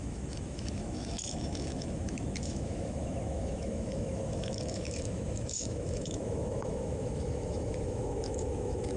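Metal fishing pliers working a lure's hook free from a small bass's mouth: a few light metallic clicks and scrapes over a steady low background noise.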